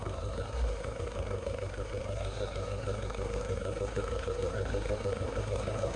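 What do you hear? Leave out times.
Engine of a pickup truck running steadily as it drives slowly along a rough track, a constant low rumble with a steady hum above it.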